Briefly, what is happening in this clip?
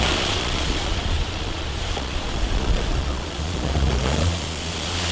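Big storm waves from an offshore hurricane breaking and washing against a concrete sea wall.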